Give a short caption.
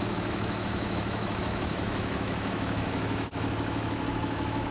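Ford F-650 truck engine idling steadily at the front grille.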